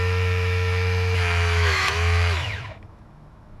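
Burndy Patriot 18 V battery-powered hydraulic crimper's pump motor running as the jaws close. Its whine is steady, dips slightly in pitch about two seconds in, then winds down and stops about three seconds in. The freshly bled hydraulics close the jaws fully.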